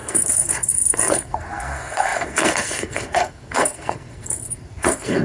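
Scattered light rustles and clicks from a SmartyKat cat toy's nylon cover as the wand moving beneath it shifts the fabric.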